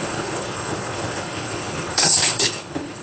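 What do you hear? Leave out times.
Kitchen utensils clinking against a cooking pan.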